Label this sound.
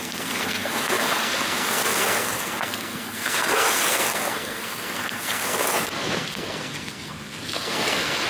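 sea waves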